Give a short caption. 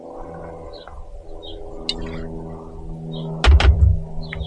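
Small birds chirping in short repeated calls over a steady low hum.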